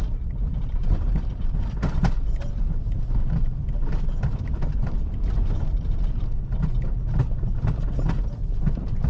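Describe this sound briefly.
Car crawling over a rough, rocky dirt track: low engine and tyre rumble with creaks, rattles and knocks from the suspension and body.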